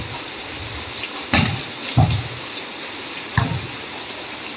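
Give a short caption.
A volleyball struck back and forth in a rally, about eight sharp smacks of hands and forearms on a wet ball at uneven intervals, over the steady hiss of heavy rain.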